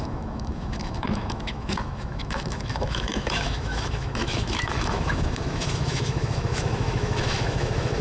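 Sharp plastic clicks and knocks as the rear fog light housing is handled and worked loose, the loudest about a second in. In the second half, a vehicle engine runs steadily for about three seconds, then stops.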